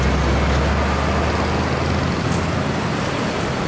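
Road traffic passing close by: a car and a van drive through the bend with engine and tyre noise. A low engine drone is strong at first and fades about one and a half seconds in.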